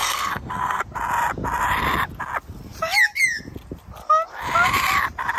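Male laughing kookaburra giving a run of harsh, scratchy squawks like a nestling's begging call, with a few short whistled chirps among them. The owner believes this baby-like call is the sound of feeding his young.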